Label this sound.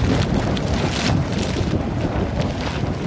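noise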